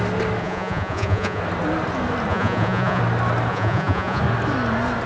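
Car running, heard from inside the cabin as a low hum, with a faint wavering tone above it.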